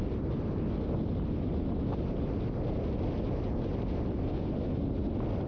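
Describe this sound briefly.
Car driving on a city street: steady road and tyre noise.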